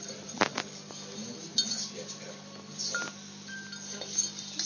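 Ceramic mug knocking and clinking as a small Brussels griffon puppy pushes it around on its side: several scattered short knocks.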